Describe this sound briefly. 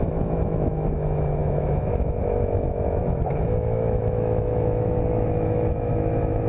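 Dirt bike engine running at a steady cruise while the bike is ridden, its pitch wandering gently up and down, over a constant low wind rumble on the bike-mounted camera.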